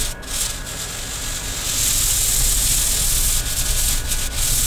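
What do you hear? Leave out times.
Felt-tip marker tip rubbing back and forth on paper as a shape is coloured in.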